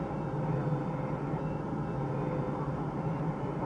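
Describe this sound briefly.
Steady rush of airflow around a glider's cockpit in soaring flight.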